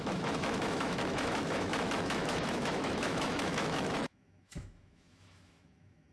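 Loud rumbling noise thick with rapid crackles, which cuts off suddenly about four seconds in. Half a second later comes a single sharp click with a short hiss, then only faint quiet.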